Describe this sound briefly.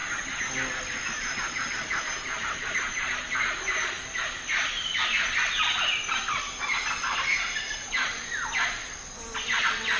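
Birds chirping, with a steady high-pitched whine under them.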